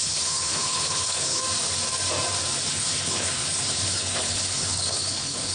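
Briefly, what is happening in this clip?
A puffed poori deep-frying in hot oil in a kadai.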